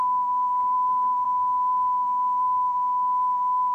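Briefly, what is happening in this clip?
Steady single-pitch test tone that accompanies an analogue TV station's colour-bar test card, heard through the television's speaker.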